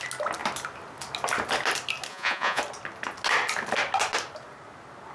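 Irregular clicks and clinks of small steel parts being handled and set down on a hard surface, stopping about four and a half seconds in.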